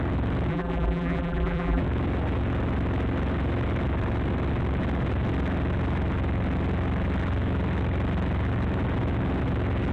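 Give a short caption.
Light helicopter's engine and main rotor running steadily in the cabin, a loud, unbroken drone with a steady hum underneath and no change in pitch.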